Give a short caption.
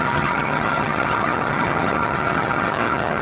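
Steady drone of engines or machinery under a wash of wind noise on the microphone, even throughout with no distinct events.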